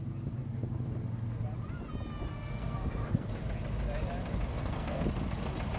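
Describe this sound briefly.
Antique and classic car engines running as the cars roll slowly past at close range.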